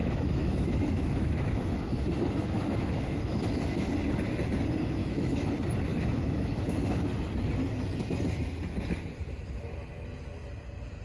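An intermodal freight train's cars rolling past on the rails, wheels clattering over the track joints, fading away near the end.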